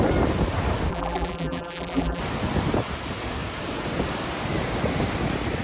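Steady rush of Lower Yosemite Fall and the white-water creek below it, with wind buffeting the microphone.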